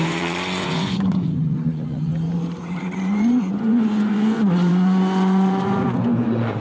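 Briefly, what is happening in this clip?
Rally cars, among them a Mitsubishi Lancer Evolution X and a Peugeot 208, driven flat out on a stage. The engines rev hard and drop sharply at each gear change, over and over, as successive cars pass.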